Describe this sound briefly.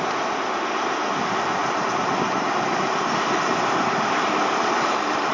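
Class 175 diesel multiple unit running on its underfloor diesel engines as it rolls slowly into the platform, a steady, even engine sound.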